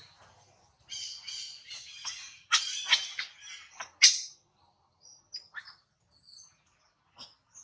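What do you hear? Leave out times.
High-pitched chirping animal calls in several stretches that start and stop abruptly. Two sharp clicks late on are the loudest sounds.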